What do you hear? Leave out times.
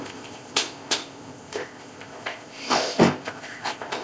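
Clatter of things handled on a kitchen counter: a string of short clicks and knocks as objects are picked up and set down.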